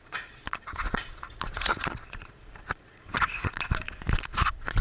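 Handling noise: irregular clicks, knocks and rustling as the action camera rubs and bumps against things up close, with the sharpest knocks about four seconds in.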